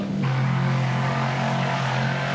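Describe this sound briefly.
Big-tyred mud trucks running at high revs through mud, their engines revving up and falling back again and again. The first is a lifted diesel pickup blowing black smoke under throttle. The sound jumps from one truck to the next several times.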